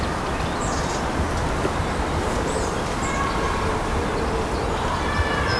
Soundscapes > Nature
Urban Ambience Recording in collab with Narcís Monturiol Institute, Barcelona, March 2025. Using a Zoom H-1 Recorder.